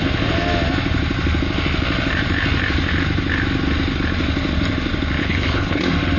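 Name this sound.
motorcycle engine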